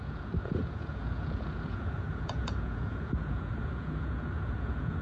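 Plastic buttons on a handheld ride-on toy car remote clicking, a pair of clicks near the middle and another pair near the end, with a few dull bumps from the remote being handled over a steady low hum.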